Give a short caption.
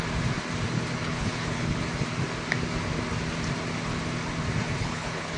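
Steady low hum with an even rushing noise underneath, unchanging throughout.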